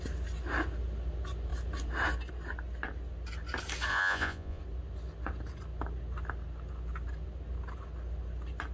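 Soft scratchy strokes of a paintbrush spreading glue over paper, then the paper being handled and pressed onto a small wooden sled, with small clicks and taps. A louder scrape comes a little past three and a half seconds in, over a low steady hum.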